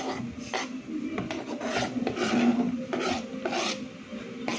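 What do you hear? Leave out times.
Chopped ginger and garlic being scraped off a plastic cutting board into a pot with a utensil.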